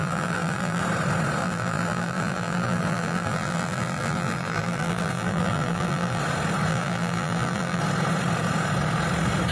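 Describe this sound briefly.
Handheld butane gas torch burning steadily with a continuous hissing rush, its flame heating a copper refrigerator filter drier for brazing work.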